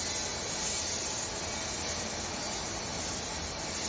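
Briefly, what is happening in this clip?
Steady mechanical noise of a rotary machine turning and working a large sheet-iron cylinder, with a steady mid-pitched whine running through it.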